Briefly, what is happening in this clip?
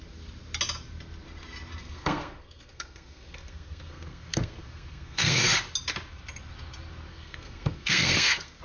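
Cordless drill/driver backing screws out of a ceiling fan motor, run in about a dozen short bursts, the motor whine rising and falling with each trigger pull.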